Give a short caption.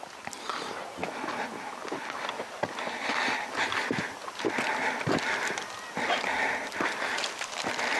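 Footsteps and scattered clicks and rustles on a dry dirt walking track through heath.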